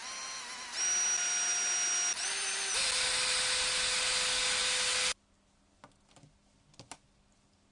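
Small electric drill whining as it bores a hole into a 3D-printed PLA case, its pitch stepping up a couple of times with a short dip before it stops abruptly about five and a half seconds in. A few light clicks follow.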